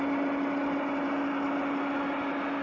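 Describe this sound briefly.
G-scale model diesel locomotive running slowly at the head of a freight train, giving a steady drone with one constant humming tone.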